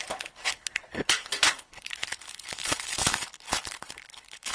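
Clear plastic wrapper of a trading-card pack crinkling as hands handle and open it: a dense run of irregular crackles.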